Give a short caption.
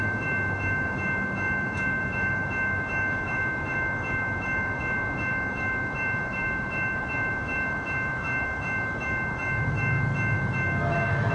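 Amtrak Surfliner passenger train approaching a grade crossing, its leading cab car's horn blowing the crossing signal: long, long, short, long, the last blast the loudest. A steady ringing of the crossing bells runs underneath.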